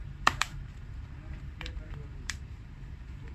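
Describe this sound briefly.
Several short, sharp plastic clicks.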